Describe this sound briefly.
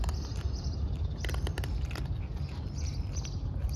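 Cats crunching dry kibble, with small sharp crunches scattered irregularly. Small birds chirp again and again in the background, over a steady low rumble.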